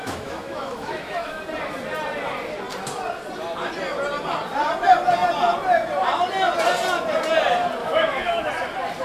Taranto Market
WLD, Taranto, Market, Fadini, people, voices, traffic
Taranto, Italy, 11 July